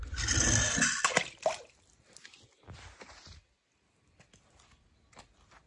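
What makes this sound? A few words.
splash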